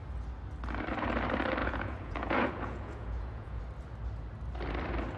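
Fireworks going off: a steady low rumble of bursts, with spells of crackling and one sharp bang about two seconds in.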